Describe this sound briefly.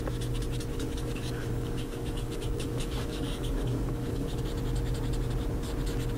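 Foam-tipped ink blending tool rubbing round and round on a paper colouring page: a quick, irregular run of soft scratching strokes as the last of the ink is worked off the pad.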